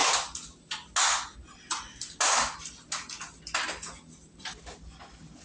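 A metal spoon knocking against a pizza pan while spreading sauce on dough: three sharp clacks about a second apart, then fainter taps and scrapes.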